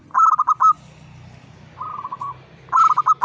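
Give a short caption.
Zebra dove (perkutut) cooing in short, rapid, stuttering phrases, about seven of them, some softer and some louder.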